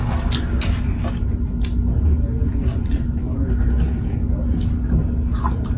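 Soft chewing of French fries, with a few faint clicks and a low steady hum underneath.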